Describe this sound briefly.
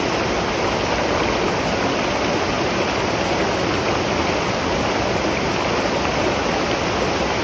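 River water flowing, a steady, even rush that does not change.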